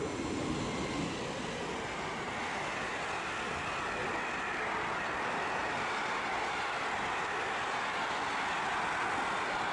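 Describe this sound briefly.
Container freight train behind an electric locomotive passing close by at speed.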